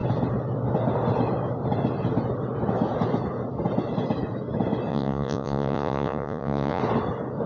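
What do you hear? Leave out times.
Passenger train coaches rushing past at speed.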